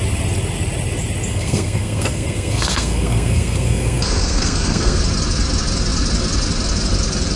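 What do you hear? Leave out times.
A car running with a steady low rumble as its tyre rolls slowly over items.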